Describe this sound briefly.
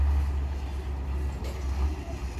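Diesel dump trucks running as they approach on a gravel road.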